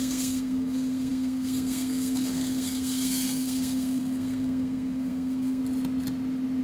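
An HVAC air handler's blower fan, switched on abruptly, running with a steady low hum over a rush of air through the ductwork.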